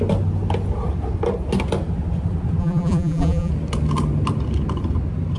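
About a dozen irregular sharp clicks and taps over a steady low hum, the sound of handling at a gas pump.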